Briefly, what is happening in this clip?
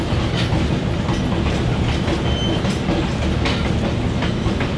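A diesel-hauled train rolling along jointed track, its wheels clicking and clacking over the rail joints over a steady low engine drone.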